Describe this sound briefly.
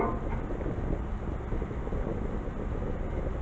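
Steady low rushing noise from the tall flame of burning candle wax blazing out of the jack-o-lantern after water was poured on it, mixed with wind on the microphone.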